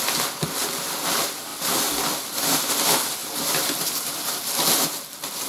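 Bubble wrap and thin plastic bagging rustling and crinkling as they are handled and pulled off packed parts, swelling and fading unevenly.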